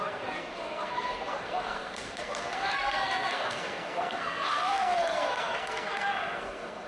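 Indistinct voices of several people talking and calling out in a large, echoing sports hall, loudest a little past the middle. There are a few sharp knocks about two seconds in.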